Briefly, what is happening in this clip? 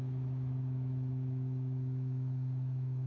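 Steady low drone of an aircraft's engines heard inside the cabin during the climb after takeoff, a loud even hum with a couple of higher overtones.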